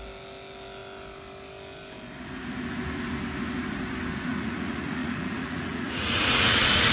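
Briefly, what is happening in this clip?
Disinfectant sprayers running.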